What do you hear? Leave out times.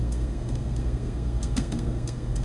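Typing on a computer keyboard: a run of irregular, quick keystrokes as a file name is entered, over a faint steady low hum.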